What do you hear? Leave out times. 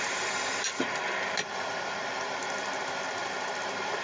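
Wooden spatula and fork clacking and scraping in a frying pan as spaghetti is tossed in garlic and chilli oil.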